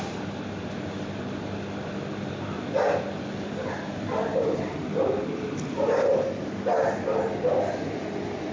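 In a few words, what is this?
dog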